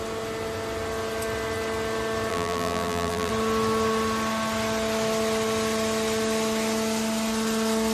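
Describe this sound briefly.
Hydraulic scrap metal baler's power unit running with a steady hum.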